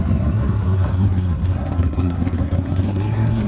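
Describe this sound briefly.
A vehicle's engine runs with a steady low drone as it drives slowly.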